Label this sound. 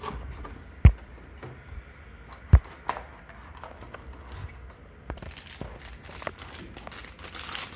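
plastic bag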